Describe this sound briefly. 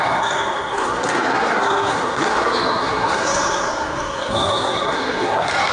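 Squash rally.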